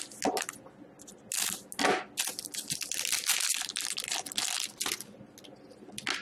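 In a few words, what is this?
card pack wrapper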